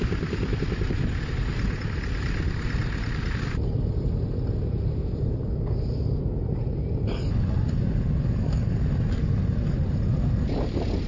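A vehicle engine running steadily under a dense low rumble. The higher hiss cuts out suddenly about four seconds in and comes back about three seconds later.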